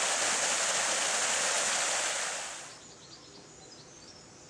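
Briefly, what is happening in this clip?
Water jets of a multi-jet park fountain splashing steadily into the basin.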